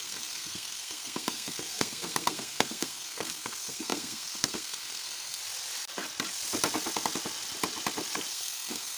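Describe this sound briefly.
Sliced tomatoes sizzling as they fry in hot oil, while a metal ladle stirs them and clicks and scrapes against the metal pan.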